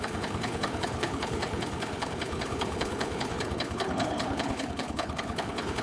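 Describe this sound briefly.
Sailmaster 366-76-12 heavy-duty industrial zigzag sewing machine stitching without pause, its needle bar and pullers beating out a fast, even rhythm.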